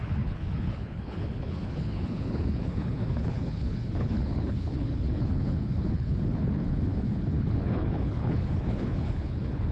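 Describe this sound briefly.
Strong wind noise on the microphone over rushing water and spray from a kiteboard riding across the sea, with a few brief splashes.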